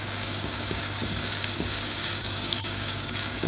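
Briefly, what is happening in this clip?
Chapli kebab patties of spiced minced meat sizzling in hot oil on a flat griddle pan, a dense hiss with fine pops.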